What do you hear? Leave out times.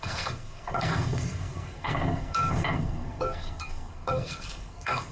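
Stirring clams and mussels in a thick sauce in a clay pot.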